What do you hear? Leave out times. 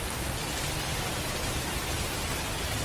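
Heavy rain falling steadily: an even, constant hiss with no separate drops or thunder standing out.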